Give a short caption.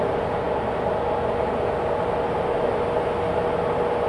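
Steady running noise of a moving road vehicle heard from inside the cabin: engine and tyre noise with a steady whine that rises slightly in pitch and grows a little louder as it goes.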